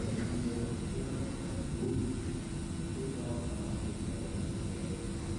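Steady low room rumble with a faint hum, the background noise of a large hall.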